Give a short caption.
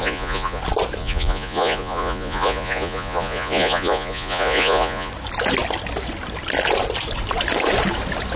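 Small waves lapping and splashing against shoreline rocks.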